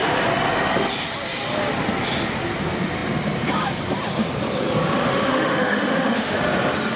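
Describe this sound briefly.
Southeastern electric multiple unit departing and passing close by, a steady rumble of wheels on rail with traction noise.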